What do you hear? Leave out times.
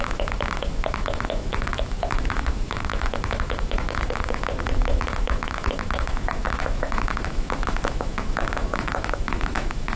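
Fingernails scratching and tapping on a glossy crocodile-textured case, close to the microphone, making a continuous run of dense, crisp clicks and scratches.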